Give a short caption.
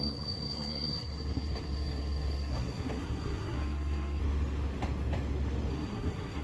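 Train of passenger coaches rolling slowly along the platform track: a steady low rumble of wheels on rail.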